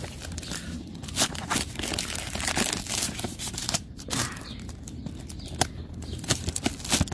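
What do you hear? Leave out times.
Clear plastic shrink wrap being torn and peeled off a perfume box, crinkling and crackling unevenly with a few sharp clicks.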